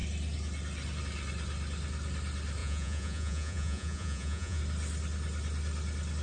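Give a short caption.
Pickup truck engine running with a steady low hum.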